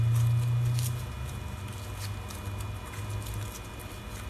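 Glue-and-tetraborate slime being kneaded and squeezed between bare hands, giving faint sticky clicks and squishes. A low rumble is strongest in the first second, then fades.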